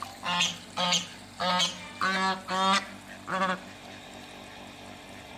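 Domestic white goose honking: six loud calls in quick succession, then it falls quiet about three and a half seconds in.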